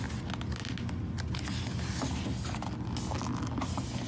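Pages of a picture book being turned and smoothed flat by hand: paper rustling and sliding, with a few short clicks and taps about half a second in.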